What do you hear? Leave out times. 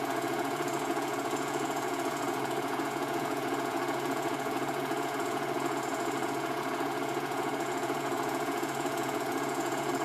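Film projector running, a steady rapid mechanical clatter and whirr that does not change, with a few sharp clicks scattered through.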